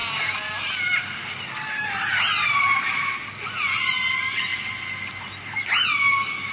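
Recorded whale calls: a series of high, whistle-like calls with overtones, many sliding down in pitch, arriving every second or two and sometimes overlapping.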